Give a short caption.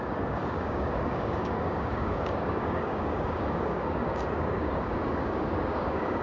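Virgin Australia Boeing 737's jet engines running with a steady roar as the airliner rolls along the runway.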